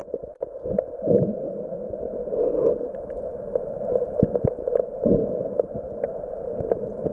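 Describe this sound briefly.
Sea water lapping and splashing at the surface at the foot of a rock cliff.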